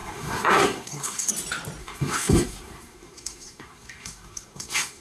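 A dog making short whimpering sounds, loudest twice, about half a second and two and a half seconds in, with fainter short sounds between.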